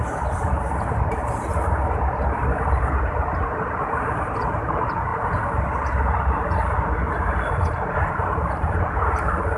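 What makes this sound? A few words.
ambience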